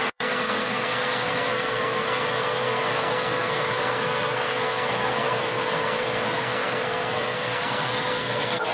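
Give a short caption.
Wooden spoon stirring a pan of lamb and vegetable curry.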